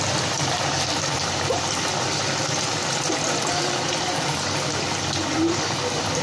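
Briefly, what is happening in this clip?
Marinated taro root (arbi) pieces deep-frying in hot oil in a steel kadhai: a steady sizzle with scattered small crackles and pops.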